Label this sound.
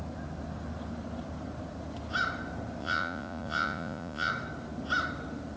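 bird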